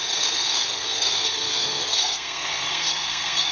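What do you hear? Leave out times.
Angle grinder with a stone-cutting disc cutting a groove along the top of a hollow masonry block wall.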